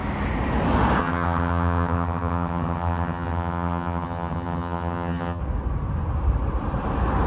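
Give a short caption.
Road traffic passing one vehicle at a time, each a swelling and fading swoosh of tyres and engine, five passes in all, over a steady low rumble from a jet airliner climbing away after take-off.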